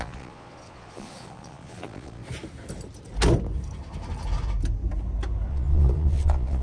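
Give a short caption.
Volkswagen Westfalia camper van being loaded and started.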